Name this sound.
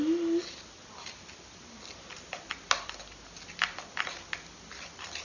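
slime stirring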